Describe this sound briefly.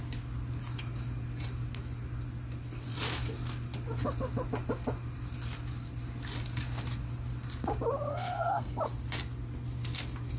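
Buff Orpington and ISA Brown hens clucking while feeding on leafy greens: about five separate soft calls spread out, some rising in pitch.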